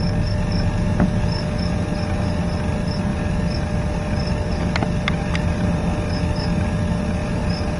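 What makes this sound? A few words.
insect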